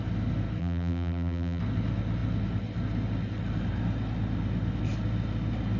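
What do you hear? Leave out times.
Heavy tow truck's diesel engine running steadily with a constant low hum.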